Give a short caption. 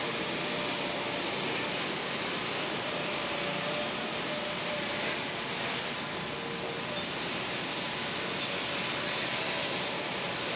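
Concrete mixer truck running steadily, a continuous mechanical drone with faint whining tones drifting in and out.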